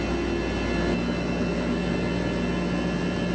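Thickness planer running with its dust collector, a loud steady machine noise as a board is fed through for a thicknessing pass. The tone shifts about half a second in.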